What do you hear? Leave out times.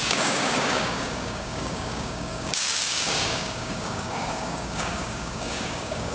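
Movement noise from longsword drilling in armour.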